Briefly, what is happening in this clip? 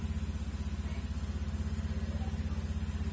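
Steady low drone of a running motor with a rapid, even pulse, unchanging throughout.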